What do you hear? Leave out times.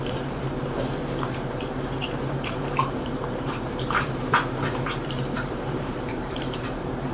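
Close-up chewing and biting of crispy fried pork chop: soft, scattered crunches and mouth clicks.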